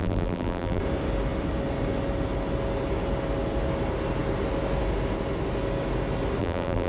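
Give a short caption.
Wirtgen asphalt milling machine running as it creeps forward, a steady, even machine drone with a constant tone through it.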